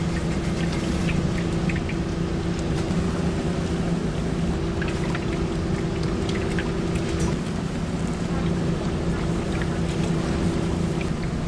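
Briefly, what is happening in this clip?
Hot frying oil in a large deep-fryer vat crackling and sizzling as battered chicken pieces are dropped in by hand, one after another.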